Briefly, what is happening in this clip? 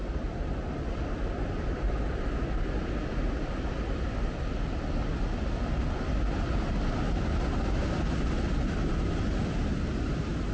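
Rough Atlantic surf breaking against a rocky shore.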